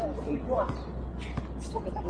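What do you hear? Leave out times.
Basketball bouncing on a hard court: a handful of sharp thuds at uneven intervals, with distant voices of players.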